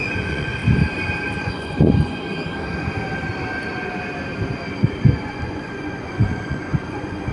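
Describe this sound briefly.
NS Stadler FLIRT electric sprinter train braking into a station with a steady high-pitched wheel squeal and a falling electric whine as it slows. After it stops, a quieter steady hum with scattered clicks.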